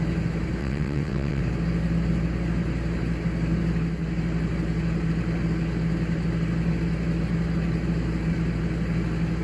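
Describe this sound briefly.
Wood-Mizer LT15 portable band sawmill's engine running steadily.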